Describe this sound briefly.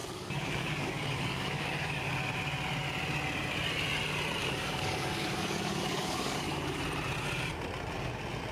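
Heavy military vehicle engine running steadily, with a high whine over it that slowly falls in pitch.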